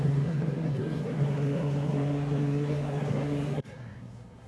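Boat's outboard motor running steadily at cruising speed, heard from on board. It cuts off suddenly about four seconds in, leaving a much quieter, steady hum.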